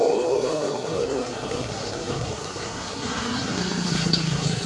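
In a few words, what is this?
rooster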